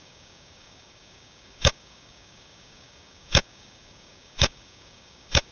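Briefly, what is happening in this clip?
Computer mouse clicking: seven sharp single clicks at uneven intervals.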